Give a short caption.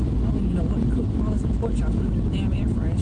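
Steady low rumble of a car being driven, heard from inside the cabin, with a woman's voice over it.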